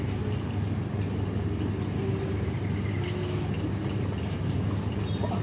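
Outdoor ambience of insects giving a steady, unbroken high-pitched drone, over a low, even background hum.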